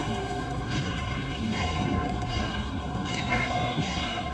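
Temple bells ringing, with several metallic tones overlapping and sustained, over a steady low rumble.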